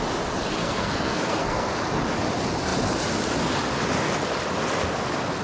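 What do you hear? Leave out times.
Atlantic surf breaking and washing over a low rock shelf, a steady rush of water that swells and eases with each wave.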